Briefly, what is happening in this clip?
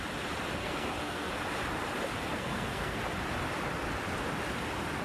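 Small waves of choppy bay water washing and foaming over a pebble and rock shoreline.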